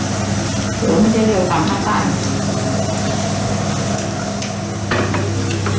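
Steady electric hum under a constant hiss. About a second in, a short gliding vocal sound from one of the diners. About five seconds in, a light click.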